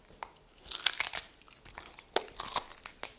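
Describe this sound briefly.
A Samoyed biting and chewing raw pak choi close to the microphone: a run of irregular, crisp crunches as the stalks and leaves break.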